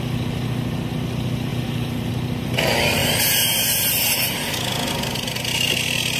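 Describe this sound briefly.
Timbery M100 portable band sawmill: its engine running steadily.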